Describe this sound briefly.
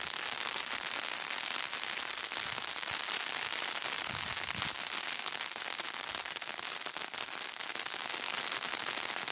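Steady rain pattering, a dense run of fine ticks with no break.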